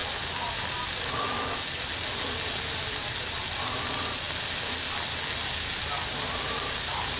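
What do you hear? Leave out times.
Diced chicken in taco seasoning frying in a pan, with a steady sizzle.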